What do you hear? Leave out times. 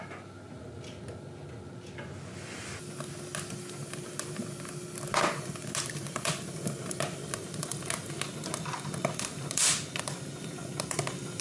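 Acacia logs burning in a cast-iron wood stove, crackling and popping irregularly.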